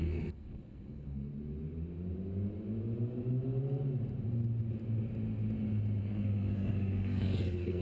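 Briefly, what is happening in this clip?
Yamaha YZF-R1's inline-four engine revving, its pitch climbing and falling back several times over a steady low drone.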